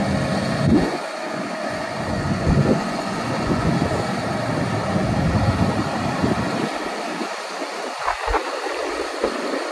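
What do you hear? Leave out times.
Caterpillar 559C knuckle boom log loader's diesel engine running under hydraulic load as the boom and grapple swing down and back up.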